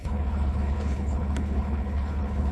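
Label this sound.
vehicle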